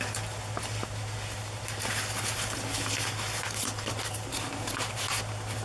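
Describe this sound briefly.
Paper rustling and light tapping as hands handle the paper pages, tags and cardstock inserts of a handmade junk journal, with a few sharper ticks. A faint steady low hum runs underneath.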